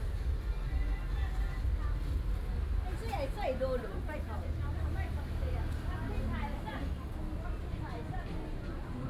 Beitou, Taipei - Traditional Market
walking in the Traditional Market, Sony PCM D50 + Soundman OKM II
23 June, 09:54